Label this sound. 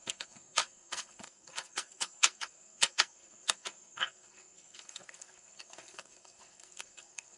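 knocking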